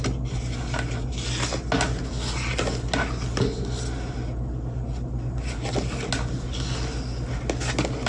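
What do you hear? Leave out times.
Pages of a sticker book being flipped and handled: light paper rustling with scattered soft clicks and taps.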